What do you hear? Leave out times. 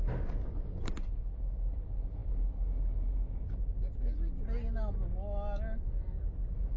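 Jeep driving: steady low engine and road rumble heard inside the cabin.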